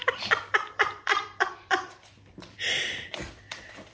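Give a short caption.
A person laughing.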